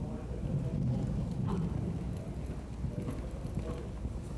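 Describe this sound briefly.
Horse cantering on sand arena footing, a steady rhythm of dull hoofbeats.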